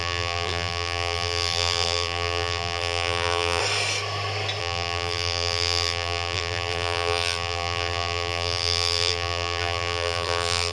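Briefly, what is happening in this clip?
Turning chisel cutting a spinning wooden spindle on a wood lathe: a rough rasping scrape that swells and fades with each pass, over the lathe's steady low hum.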